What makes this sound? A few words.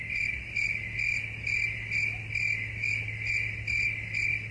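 cricket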